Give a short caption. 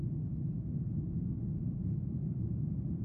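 Steady low roar of a Boeing 737-800's CFM56-7B turbofan engines and rushing air, heard inside the cabin during the climb after takeoff.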